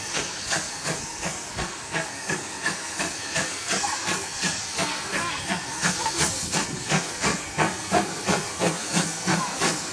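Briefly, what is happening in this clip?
Steam locomotive 9681, a GWR pannier tank, working slowly with a ballast train: a steady hiss of steam under a regular chuffing exhaust beat that grows louder as it creeps up.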